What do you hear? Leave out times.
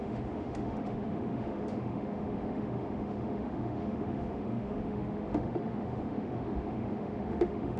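Hard clear plastic parts of a pet water fountain clicking and knocking as they are lifted out and set down.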